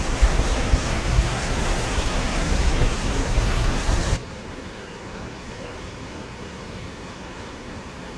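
Loud steady rushing outdoor noise with a heavy low rumble, cutting off suddenly about four and a half seconds in to a much quieter steady hiss.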